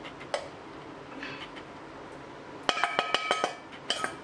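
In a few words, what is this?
pot and spatula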